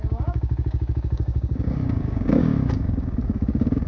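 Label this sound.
dirt bike engine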